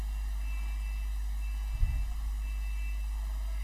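Steady low hum of the recording's background noise, with a soft low bump about two seconds in.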